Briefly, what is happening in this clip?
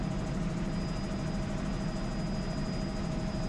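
Helicopter in flight heard from inside its cabin: loud, steady rotor and engine noise with a constant high whine over it.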